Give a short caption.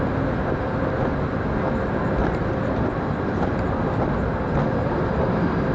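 Steady rumbling background noise of a railway station's underground platform passage, with a faint steady hum and a few light ticks.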